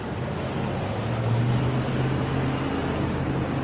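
Road traffic: a passing vehicle's engine, a steady low drone that grows louder about a second in.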